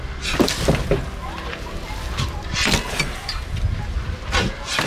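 Steel spade scraping and scooping into dry manure and sandy soil, a few separate strokes with the loudest near three seconds in.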